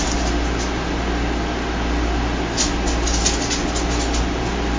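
Steady low hum, with a few short clicks and ticks about three seconds in as food is torn and handled near the microphone.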